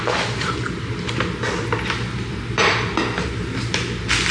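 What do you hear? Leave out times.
A cardboard gift box with a foam insert being handled around a plate inside.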